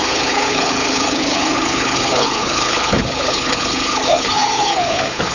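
Elevated ride train running with a steady motor drone and hum, with a single sharp knock about three seconds in.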